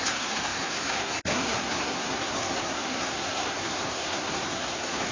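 Heavy rain falling steadily, a constant even hiss, with a split-second break about a second in.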